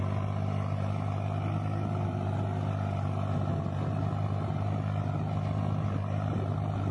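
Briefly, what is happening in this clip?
New Holland 5620 tractor's diesel engine running steadily under load while pulling a tine cultivator through dry soil.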